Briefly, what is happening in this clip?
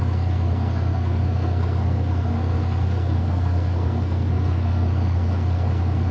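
Kenmore 80 Series direct-drive top-loading washing machine in its final spin after the rinse, the tub spinning at speed with a steady low motor hum.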